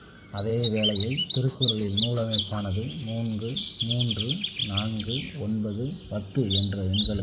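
Small birds chirping and twittering in short high notes, with a fast trill in the middle. A person's voice runs over them from about half a second in, above a steady low hum.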